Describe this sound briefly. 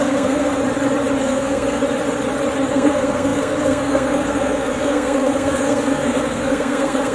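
A mass of honeybees buzzing steadily at close range, a low even hum that holds without break.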